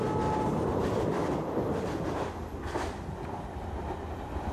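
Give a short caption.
A diesel-hauled express passenger train passing directly below. The locomotive's engine rumble builds and peaks as it goes under, with a high whine rising in pitch.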